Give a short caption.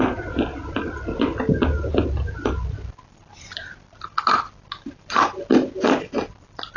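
Chalk being chewed by a person close to the microphone.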